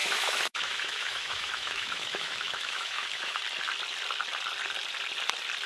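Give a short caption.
A whole Chinese pomfret sizzling as it fries in fully heated oil, laid in flat just as the sizzle starts.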